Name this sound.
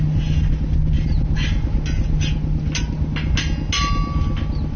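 engine, metal hinge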